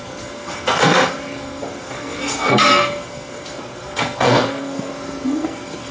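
Three kitchen knocks and clatters about a second and a half apart as things are handled and set down at the counter, the loudest in the middle with a short ringing clink.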